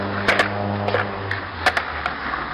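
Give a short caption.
Skateboard wheels rolling on rough asphalt, with repeated sharp clacks of the board hitting the ground.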